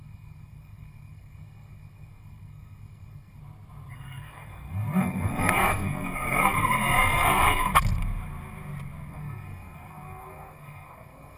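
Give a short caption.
Cadillac CTS-V coupe's supercharged V8, with Stainless Works headers and Borla exhaust, heard from inside the cabin: idling with a low rumble.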